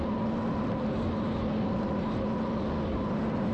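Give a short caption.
Diesel engine of a heavy digging machine running steadily, a constant pitched hum.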